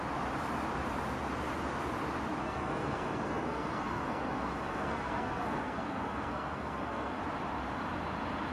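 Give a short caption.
Boeing 747 jet engines on final approach, passing low overhead. The sound builds from a steady distant rumble to a loud rush.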